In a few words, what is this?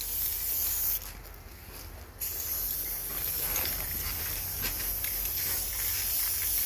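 spray can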